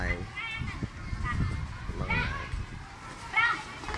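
A group of young schoolchildren's voices: background chatter with short high-pitched calls and shouts a few times.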